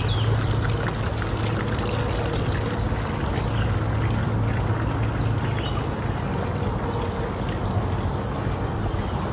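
Steady running water, a continuous splashing trickle, over a low steady hum, with a few faint bird chirps.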